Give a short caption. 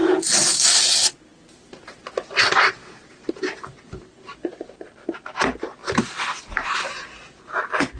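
Corrugated cardboard shipping box being torn open along its tear strip.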